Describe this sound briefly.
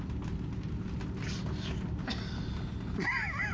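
A steady low hum.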